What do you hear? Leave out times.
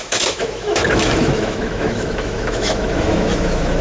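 Car engine pulling away and accelerating, heard from inside the cabin, with road noise building and the engine pitch rising and falling through the gears.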